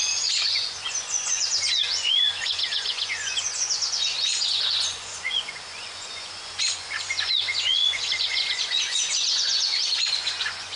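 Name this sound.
bird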